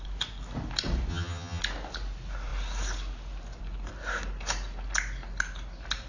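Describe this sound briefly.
A person chewing small octopus in sauce close to the microphone: wet chewing and sucking at the tentacles, with many short sharp mouth clicks.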